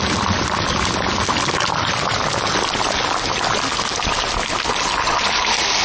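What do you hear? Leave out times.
Water bubbling and splashing.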